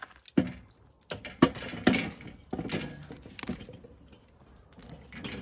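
Steel Santa Maria grill frame and grate being lowered onto and fitted to the rim of a kettle grill: a series of metal knocks and scrapes, the sharpest about a half and one and a half seconds in.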